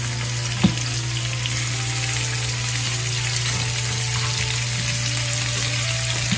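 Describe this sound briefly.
Onions, green peppers and pieces of fried fish sizzling steadily in a nonstick frying pan as they are stirred. A wooden spatula knocks against the pan now and then, over a steady low hum.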